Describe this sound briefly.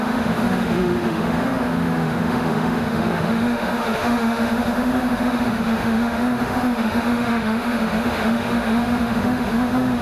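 FreeX Skyview quadcopter's motors and propellers whirring in flight, heard close up through the onboard action camera. The pitch wavers up and down as the throttle changes.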